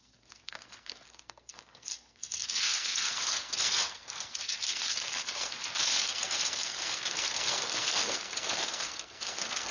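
Aluminium foil crinkling and crumpling as it is folded and crimped around a rack of pork spareribs, starting about two seconds in. Before that there is only a faint patter of brown sugar sprinkled from a bag.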